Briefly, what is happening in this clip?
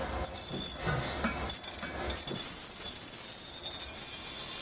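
Workshop machine noise: a motor-driven polishing wheel grinding against metal pressure-cooker parts, with the sound shifting a few times as the work changes.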